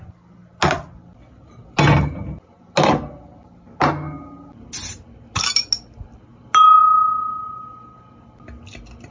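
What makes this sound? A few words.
sizzling oil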